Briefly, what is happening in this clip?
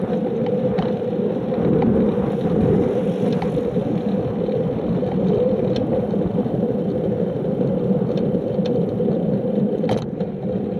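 Steady rushing of wind over a handlebar-mounted camera, with tyre noise from a bicycle rolling along an asphalt path.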